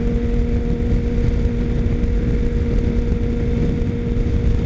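Motorcycle riding at steady freeway speed, heard from the bike: heavy wind rush on the microphone over an even engine hum that holds one pitch throughout.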